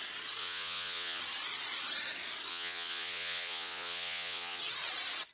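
High-pressure washer spray hissing steadily against the car's bodywork, its tone sweeping as the jet moves across the surface. The spray cuts off suddenly about five seconds in as the trigger is released, followed by a few faint clicks.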